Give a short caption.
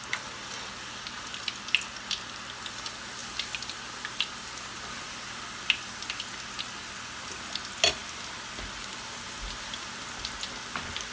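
Scotch eggs (boiled eggs wrapped in minced chicken) deep-frying in hot oil in a stainless steel pot: a steady sizzle peppered with frequent sharp pops.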